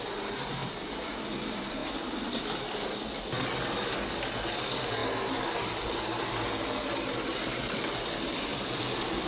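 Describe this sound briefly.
Faller AMS slot cars running on the layout: a steady whirring and rattling of their small electric motors on the plastic track, changing slightly a few times.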